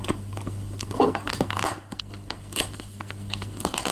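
Fingers picking at and tearing open a perforated cardboard advent-calendar door: scattered clicks and crinkles of cardboard, with a burst about a second in and another near the end.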